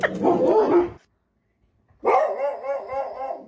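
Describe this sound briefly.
Dogs barking.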